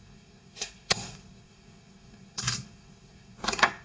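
Sharp mechanical clicks and clatters: a spring-loaded desoldering pump snapping once, the loudest and sharpest click, about a second in, as it sucks solder off a connector pin, followed by two clusters of smaller clicks and knocks of the pump and tools being handled.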